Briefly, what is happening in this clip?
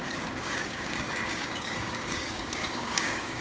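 Mountain bike rolling, with a steady ratchet-like clicking from the rear freewheel while coasting.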